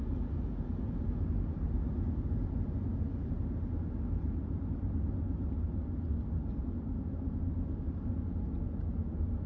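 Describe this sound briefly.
Car driving along the road: a steady low rumble of tyre and engine noise.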